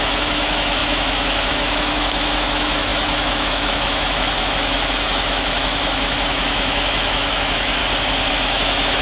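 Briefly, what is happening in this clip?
Brabus-tuned Mercedes-AMG G63's 5.5-litre twin-turbo V8 idling steadily.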